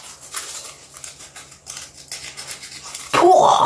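Kitchen foil wrapped around a small metal find being rubbed and scrunched between the fingers, a faint, rapid scratchy rustle. A woman starts speaking near the end.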